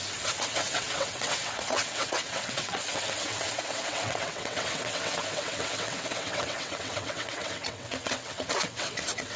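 A spatula stirring and scraping a thick jaggery-and-spice paste cooking in ghee in an aluminium kadhai, over a faint, steady frying sizzle. It makes scattered scrapes and taps against the pan, with a quick run of sharper clicks about seven and a half seconds in and again just before the end.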